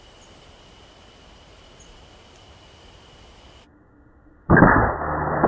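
AirForce Condor .25-calibre air rifle firing a Predator Polymag pellet: one loud, sharp pop about four and a half seconds in that dies away over a second or so, followed by a second, smaller knock about a second later.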